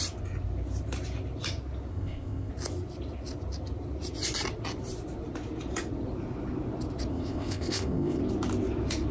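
Oracle cards sliding against each other as they are drawn one at a time off the front of a hand-held deck: short, soft scrapes at irregular intervals, about one a second.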